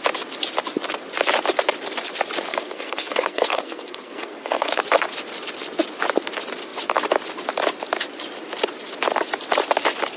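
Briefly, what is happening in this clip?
A small hand shovel chopping and scraping into packed snow.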